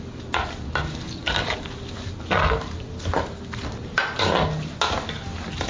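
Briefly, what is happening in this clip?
Thick, wet kimchi seasoning paste of chili powder, blended pear and onion, and flour paste being stirred in a bowl.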